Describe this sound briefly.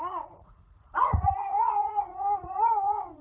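French bulldog howling.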